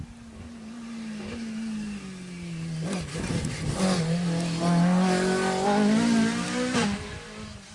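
Rally car coming up the stage and passing close at speed, engine revving hard. The engine note climbs and drops through gear changes, is loudest about five seconds in as the car goes by, then fades away.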